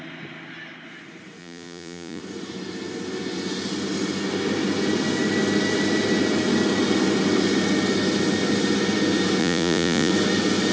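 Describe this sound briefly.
Vredo VT3306 self-propelled slurry applicator's diesel engine running under load.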